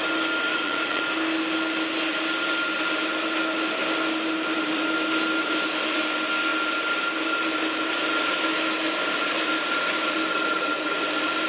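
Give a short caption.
Boeing 747-400 jet engines running at low taxi power as the airliner rolls past close by: a steady rushing noise with several held whining tones, with no rise in power.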